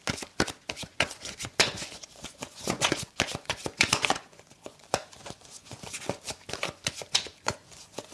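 A tarot deck being shuffled by hand: a quick, steady run of short card slaps and flicks that thins out briefly a little before halfway, then picks up again.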